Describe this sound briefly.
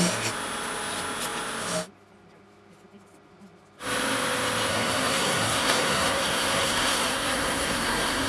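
Wood lathe running while a hand turning tool cuts a spinning wooden handle blank, a steady shaving and scraping noise.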